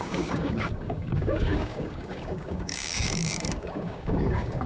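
Fishing reel being cranked with a clicking, ratcheting mechanism as a hooked fish is reeled up, over wind and water noise on the boat. A short burst of hiss comes about two and a half seconds in.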